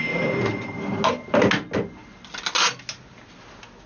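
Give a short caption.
NCR Class 6000 mechanical cash register being operated: scattered key clicks.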